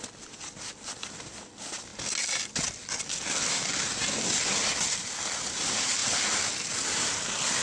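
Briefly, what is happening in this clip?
Skis and boots crunching and swishing through deep, soft powder snow.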